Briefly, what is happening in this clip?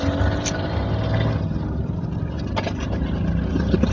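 A motor vehicle's engine runs steadily, heard from inside its small metal passenger cab while riding.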